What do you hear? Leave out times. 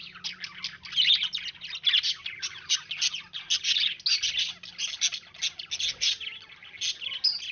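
A flock of budgerigars chattering continuously in an aviary: fast, overlapping warbles, chirps and squawks, with a few brief lulls.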